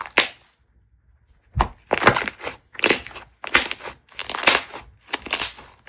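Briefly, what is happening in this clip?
A thick slime being squeezed, folded and poked with the fingers, giving a quick, irregular series of distinct crackling pops.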